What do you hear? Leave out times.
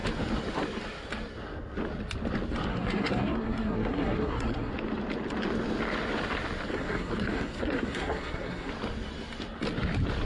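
Mountain bike rolling over rough rock, its tyres rumbling and the frame and chain rattling, with sharp knocks over bumps and drops.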